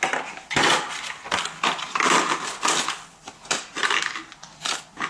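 Stiff clear plastic blister pack being pried open and handled by hand, giving a run of irregular crackles and crinkles.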